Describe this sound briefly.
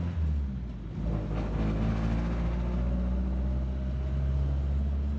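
Jeepney's diesel engine running, heard from inside the open cab while under way.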